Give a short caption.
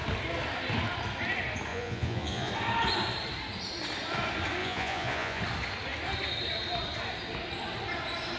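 Basketball bouncing on a hardwood gym floor with scattered knocks of play, brief high sneaker squeaks a few times, and voices chattering, all echoing in a large gym hall.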